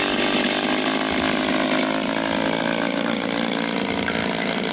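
DLE 111 twin-cylinder two-stroke petrol engine of a large RC Cessna 182 tow plane, running steadily at an even pitch in flight.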